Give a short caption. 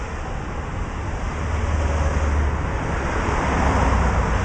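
Street traffic noise.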